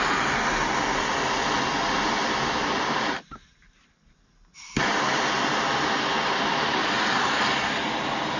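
Hand-held gas torch running with a steady hiss as it heats a copper pipe joint for resoldering. It shuts off about three seconds in, is relit with a sharp click about a second and a half later, and shuts off again near the end.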